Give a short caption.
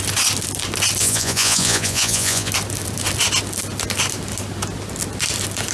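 Brown adhesive tape being pulled off its roll and wound around foil-covered wire, crackling and rustling in quick irregular snatches, with the aluminium foil crinkling under it.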